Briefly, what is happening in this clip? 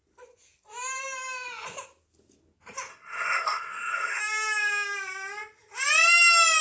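Toddler crying: four high-pitched wails with short breaths between, the later ones longer and louder.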